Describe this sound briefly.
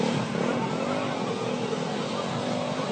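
An engine running and revving, its pitch rising and falling again and again.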